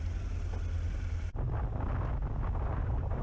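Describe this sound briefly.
Honda NC750X motorcycle engine running at low speed with a steady low drone.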